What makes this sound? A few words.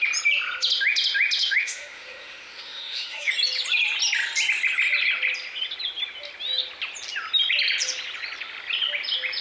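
songbird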